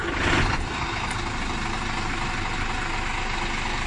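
Scania G460 truck's 13-litre six-cylinder diesel starting. Just after it catches it runs up briefly for about half a second, then settles into a steady idle.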